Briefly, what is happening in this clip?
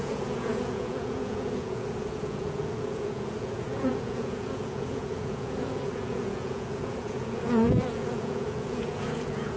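Honeybee swarm humming steadily as the bees walk into a six-frame nuc box. A few brief louder swells rise over the hum.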